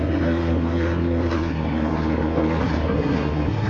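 Honda Forza 300 scooter's single-cylinder engine and exhaust running steadily while riding, with a shift in the engine note about three and a half seconds in.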